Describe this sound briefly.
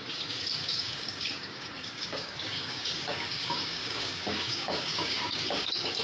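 Green cardamom pods and cloves sizzling in hot ghee in a steel kadhai.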